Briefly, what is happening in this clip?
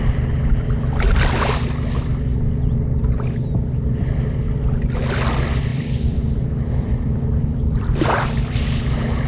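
Wind buffeting the microphone.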